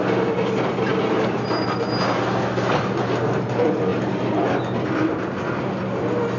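Cylindrical covered hopper grain cars rolling past, their wheels rumbling and clacking over the rails. Thin, high-pitched wheel squeals come through three times, the last one longest, near the end.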